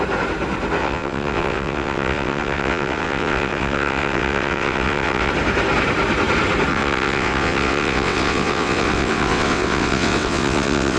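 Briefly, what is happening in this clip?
Steam locomotive hauling a heavy freight train, growing steadily louder as it approaches.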